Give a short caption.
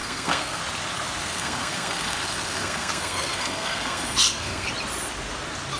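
Aviary birds, among them rainbow lorikeets, chirping and calling: many short, high chirps throughout.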